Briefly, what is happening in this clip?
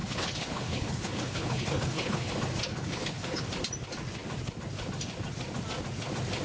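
Small steam launch engine running, with a quick rhythmic clatter of strokes over a steady hiss of steam.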